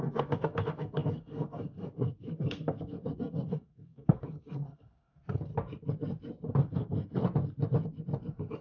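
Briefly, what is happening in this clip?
A hatchet's wooden handle being burnished by brisk back-and-forth rubbing with another piece of wood, wood on wood in rapid scratchy strokes, with two short breaks. The rubbing presses down the grain and brings up a shine without oil or wax.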